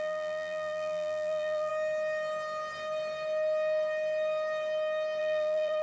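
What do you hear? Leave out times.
Model 1000A rotating outdoor warning siren sounding a steady tone.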